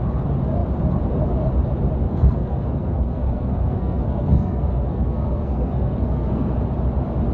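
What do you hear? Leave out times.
Steady in-cab drone of a new truck cruising at highway speed: low engine hum under road and tyre noise, with no change in pace.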